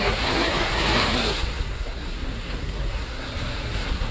六塊厝漁港, Tamsui Dist., New Taipei City - Small fishing port
Small fishing port, Sound of the waves
16 April, 07:25